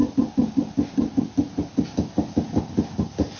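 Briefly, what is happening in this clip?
Clay sculpture's head being tapped to pack and shape the clay.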